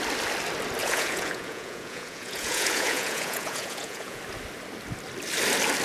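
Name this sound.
ocean waves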